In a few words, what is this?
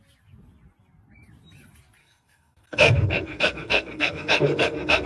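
puppy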